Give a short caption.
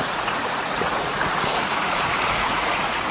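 A small mountain trout stream running through snowy woods.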